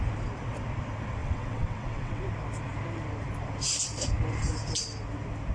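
Hydraulic tail lift lowering a truck's rear door-ramp, with a steady low mechanical hum and a few short hissing sounds about three and a half to four and a half seconds in.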